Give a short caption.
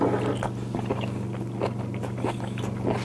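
Close-up chewing and biting of boiled white whelk meat, with many short wet mouth clicks and smacks.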